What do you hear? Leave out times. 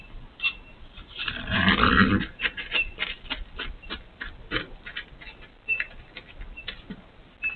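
Bighorn sheep ram drinking from a water pan.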